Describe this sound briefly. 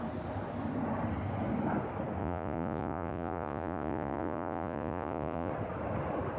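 Airplane engines at an airport, a steady rumble.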